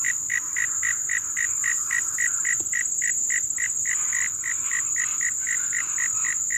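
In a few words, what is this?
frog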